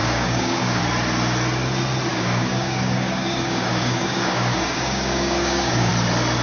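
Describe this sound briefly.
Yanmar F20 compact tractor's diesel engine running steadily as the tractor is driven around.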